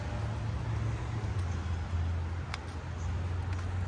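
Steady low rumble of city street traffic, with a faint click about two and a half seconds in.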